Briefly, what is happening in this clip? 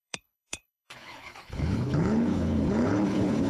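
Three sharp clicks.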